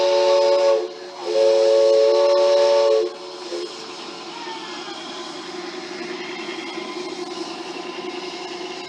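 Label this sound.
train whistle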